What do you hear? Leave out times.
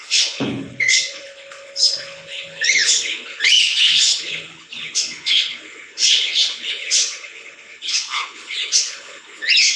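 Rainbow lorikeets giving a fast run of shrill screeches and chirps, many of them quick upward sweeps in pitch.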